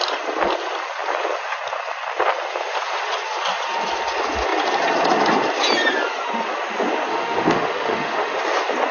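Hydraulic cart tipper on a Loadmaster rear-loader garbage truck lifting and tipping a plastic trash cart over the hopper, with the truck's engine running, metal clanking and rattling, and a steady whine from about three and a half seconds in. A brief falling squeal about five and a half seconds in.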